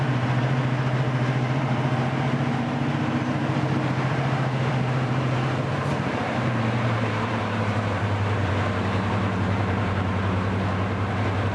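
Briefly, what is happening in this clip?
Class 55 Deltic locomotive's twin Napier Deltic two-stroke diesel engines running with a steady, loud drone.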